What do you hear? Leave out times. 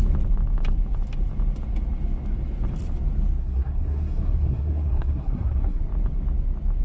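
2021 GMC Sierra X31 pickup driving on a sandy dirt road: a steady low rumble of engine and tyres.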